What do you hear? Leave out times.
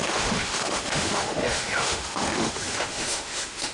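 Taped cardboard shipping box being ripped open by hand: a rapid, irregular run of rough tearing and scraping noises.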